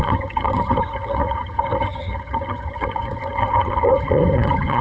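Optimist sailing dinghy under way: water sloshing against the hull and wind rumbling on the microphone, with scattered knocks from the boat, one louder about four seconds in.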